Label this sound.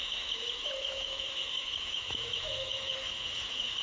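insects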